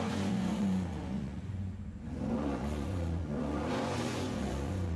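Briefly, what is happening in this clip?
Turbocharged 5.0-litre Ford 302 V8 in a BMW E36 M3, warm, revved from idle in quick blips: two rises and falls, a pause at idle.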